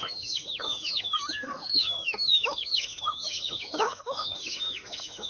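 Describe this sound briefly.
A flock of chickens clucking, with many quick high peeps running throughout.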